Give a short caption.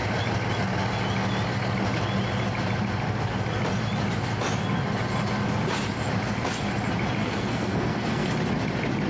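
Passenger train hauled by a G22 diesel locomotive pulling out of a station. Its coaches roll past steadily, with the wheels clicking over rail joints and switches.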